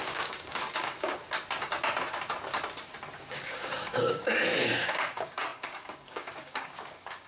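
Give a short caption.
Small screwdriver backing screws out of a plastic toy cash register's back housing: irregular clicks, ticks and scrapes of the tip in the screw heads and of the hollow plastic case shifting on the bench.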